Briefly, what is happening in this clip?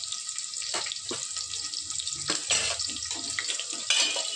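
Sliced onions sizzling steadily in hot oil in an aluminium pressure cooker.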